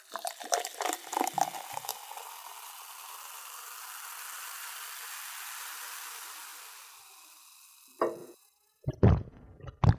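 A soft drink poured into a glass, followed by a long fizzing hiss of foam that swells and dies away. Then several loud gulps and a satisfied exhaled 'ahh' after the drink.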